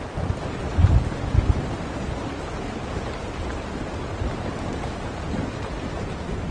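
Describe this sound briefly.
Steady rain falling, an even dense hiss.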